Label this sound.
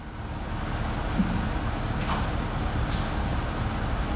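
car engine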